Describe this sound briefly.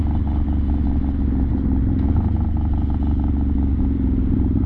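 1986 Honda Shadow 700's V-twin engine running under way, heard from the saddle.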